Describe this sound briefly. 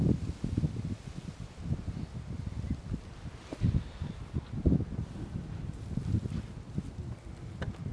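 Wind buffeting the microphone in uneven gusts.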